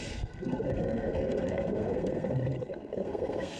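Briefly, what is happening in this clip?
Scuba diver breathing through a regulator, heard underwater.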